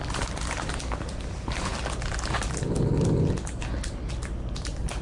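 Foil trading-card pack wrappers crinkling and cards being shuffled and restacked by hand: a rapid run of small crackles and clicks, with a brief lower-pitched sound about three seconds in.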